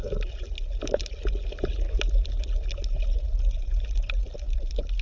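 Underwater water ambience: a steady low rumble with many scattered sharp clicks and crackles.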